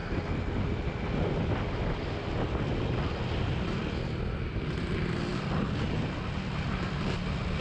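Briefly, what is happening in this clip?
Several dirt bike engines running together.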